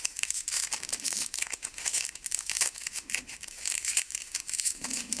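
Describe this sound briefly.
Foil wrapper of a Magic: The Gathering booster pack crinkling and tearing as it is ripped open by hand.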